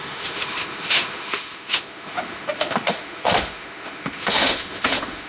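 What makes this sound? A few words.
chopping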